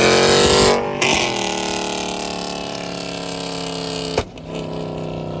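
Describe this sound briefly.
Dodge Charger Scat Pack Widebody's 6.4-litre HEMI V8 revving and backing off again and again, its pitch climbing and dropping, with sharp exhaust pops and crackles on the lift-offs from a burble tune.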